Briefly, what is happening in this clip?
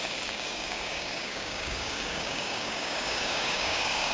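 Turbine-powered Kaman K-MAX scale RC helicopter running under power, a steady turbine whine over rotor noise, as it lifts off and hovers with a load slung beneath.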